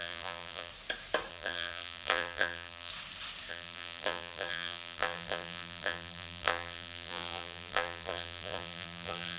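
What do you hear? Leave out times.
Minced garlic sizzling in hot oil in a pot while a metal spatula stirs it, scraping and tapping the pot over and over.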